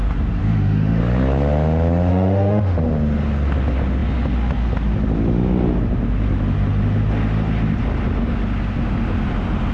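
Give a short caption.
Can-Am Spyder F3's three-cylinder engine running on the road, its pitch climbing and dropping back several times as it accelerates and shifts, over a steady low drone.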